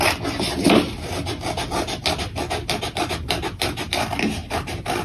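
Scissors cutting out a circle from a sheet of paper: a run of short snips and paper rustling, the loudest about a second in.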